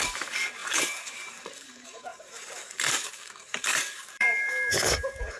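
A series of sharp knocks and clinks of hard objects, about one a second, some leaving a brief ringing tone.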